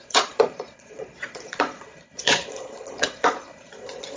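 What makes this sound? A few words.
toy sink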